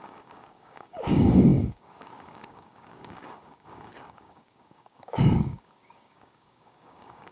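Two heavy exhales of effort close to a chest-mounted microphone, one about a second in and a shorter one about five and a half seconds in. Between them come faint small clicks as a snap ring is worked by hand over the splines of a motorcycle final-drive shaft.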